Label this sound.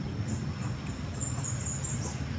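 bird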